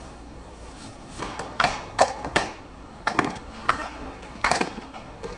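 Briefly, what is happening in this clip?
Lids clacking onto small lidded pots of chili seasoning sauce and a pot knocked down on a wooden counter: about ten sharp, uneven clacks and knocks over a steady low hum.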